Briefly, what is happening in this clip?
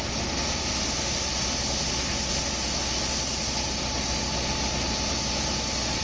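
Sand-pumping engine running steadily and loudly with a constant drone, mixed with the hiss of high-pressure water jets blasting wet sand into slurry.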